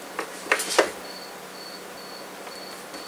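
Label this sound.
soldering work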